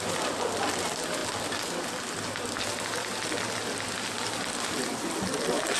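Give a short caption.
Food sizzling and crackling on a hot street-stall griddle.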